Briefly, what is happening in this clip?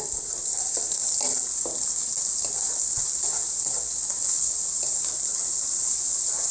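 Chopped onion sizzling in hot oil in a wok, the sizzle starting as it is tipped in and holding steady. A wooden spatula scrapes and taps against the pan as it is stirred.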